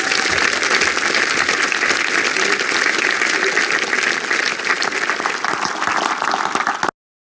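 Audience applauding in a hall, with a few louder single claps standing out near the end, cut off abruptly about seven seconds in.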